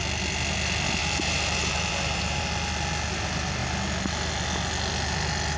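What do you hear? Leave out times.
Kobelco SK200 hydraulic excavator working.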